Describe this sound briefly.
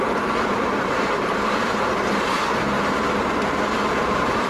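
Car on the move, heard from inside the cabin.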